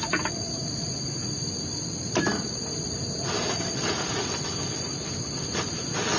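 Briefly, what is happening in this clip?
Steady high-pitched drone of a forest insect chorus.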